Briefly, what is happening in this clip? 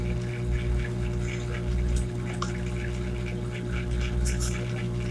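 Steady low electrical hum.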